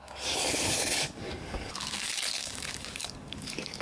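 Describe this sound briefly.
Close-miked mukbang eating sounds.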